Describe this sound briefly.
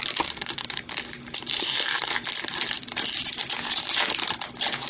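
Foil wrapper of an Upper Deck hockey card pack crinkling and crackling as it is handled.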